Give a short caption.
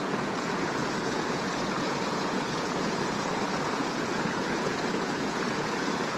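River water rushing steadily past, a constant even flow with no breaks.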